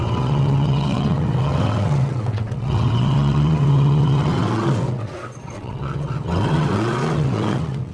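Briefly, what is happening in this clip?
Engines of custom 4x4 trial vehicles revving up and down again and again as they climb rocky and steep terrain, with a few abrupt breaks in the sound.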